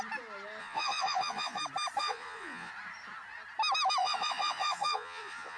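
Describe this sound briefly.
Geese calling as a flock comes in.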